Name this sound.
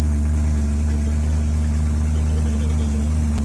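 car engine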